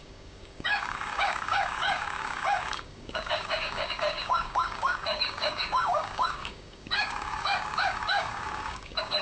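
Simba Chi Chi Love husky walking toy puppy running off its wired remote: a steady gear-motor hiss with short rising yips about three or four a second. It stops briefly every two to three seconds.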